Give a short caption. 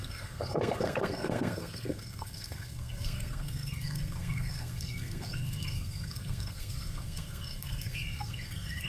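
Forest stream ambience: shallow water trickling over rocks while birds call with short, falling chirps.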